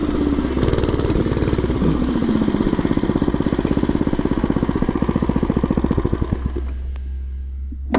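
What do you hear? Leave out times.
Oryxearth 105cc mini bike's small four-stroke single-cylinder engine running as the bike is ridden.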